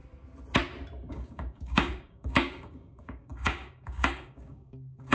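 Chef's knife chopping carrots into chunks on a cutting board: seven sharp knocks of the blade striking the board, spaced about half a second to a second apart.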